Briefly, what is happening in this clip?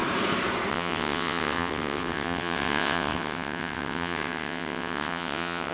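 LAPD Airbus AS350 helicopter circling overhead, its rotor thudding steadily along with the turbine.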